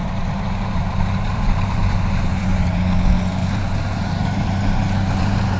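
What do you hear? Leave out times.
Kubota DC70 combine harvester's diesel engine running steadily, with a constant low hum.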